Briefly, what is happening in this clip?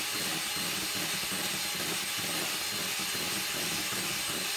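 Electric hand mixer running steadily at speed, its beaters whipping egg whites in a stainless steel bowl into stiff-peaked meringue, with a steady high motor whine.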